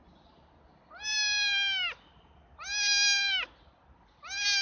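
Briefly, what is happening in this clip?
Young kitten meowing over and over.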